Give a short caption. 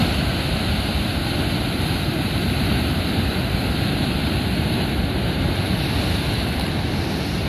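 Ocean surf breaking and washing over rocks as a steady, rumbling wash.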